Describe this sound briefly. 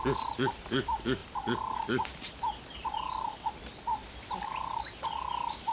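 Wild animal calls.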